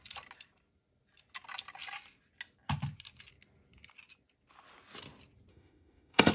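Tomica die-cast toy ambulances handled in the hands, with small clicks and rattles in short clusters. There is a knock about 2.5 s in and a louder one near the end as a car is set down on the wooden floor.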